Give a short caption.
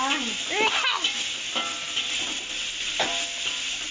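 Meat stir-frying in a steel wok over a gas flame: a steady sizzle, with a metal spatula scraping through the food and striking the wok several times, each strike leaving a short metallic ring.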